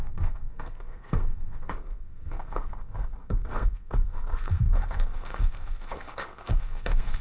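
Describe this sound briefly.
Plastic shrink-wrap being torn off sealed trading-card boxes and crinkled in irregular crackling bursts, with cardboard boxes handled in between and a couple of brief lulls.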